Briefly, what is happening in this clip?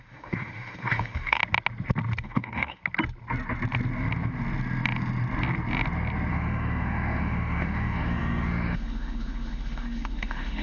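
Sea-Doo GTR 230 personal watercraft's supercharged 230-hp Rotax engine running hard at high speed, heard from on board with rushing wind and water.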